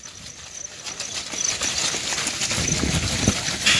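Footfalls of a large group of runners setting off on a dirt track, a dense patter of many feet that grows steadily louder as they run past close by.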